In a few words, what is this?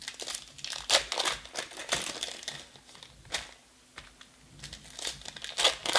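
foil wrapper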